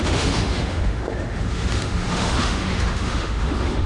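Steady wind noise on a body-worn camera's microphone: a low rumbling hiss with no clear events.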